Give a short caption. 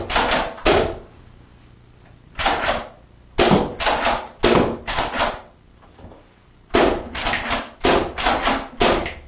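Nerf Raider pump-action dart blaster being pumped and fired again and again.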